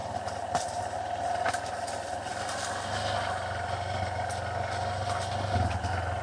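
Yamaha Serow 250's single-cylinder engine running steadily in first gear on a downhill stretch, growing a little louder about halfway through, with a few clicks and knocks from the bike over rough ground.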